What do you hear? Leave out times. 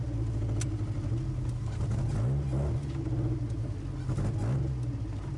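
Ginetta sports car's engine heard from inside the cabin, running loud and steady at idle and low road speed, with small rises and falls in revs.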